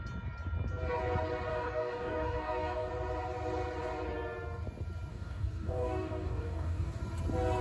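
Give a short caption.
Union Pacific diesel locomotive's air horn blowing a long blast, a short one and another long one, ending a grade-crossing horn signal.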